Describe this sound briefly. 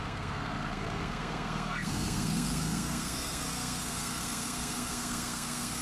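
Wood-Mizer LT35 sawmill's air-cooled gasoline engine running steadily.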